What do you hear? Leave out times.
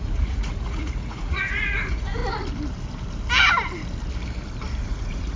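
Boys wrestling on a wet slip 'n slide: water splashing.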